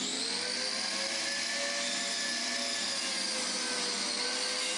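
Mitre saw motor coming up to full speed and running with a steady high whine as its toothed blade cuts through a wooden board.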